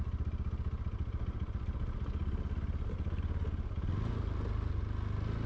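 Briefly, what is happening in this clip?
Motorcycle engine running steadily on the move, under a constant rushing noise.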